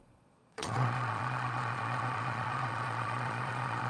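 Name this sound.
lathe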